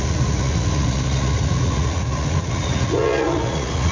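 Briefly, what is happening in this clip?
Diesel freight locomotive air horn sounding a series of blasts.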